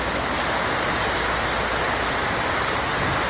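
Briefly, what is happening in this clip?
Thunderstorm wind roaring through leafy treetops: a steady, even rush of wind in the leaves with no breaks.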